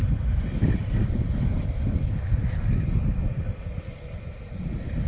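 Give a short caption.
Wind buffeting an outdoor microphone.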